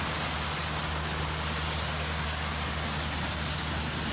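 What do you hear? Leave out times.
Heavy rain falling as a steady, even hiss, with no thunderclap, over a low steady hum.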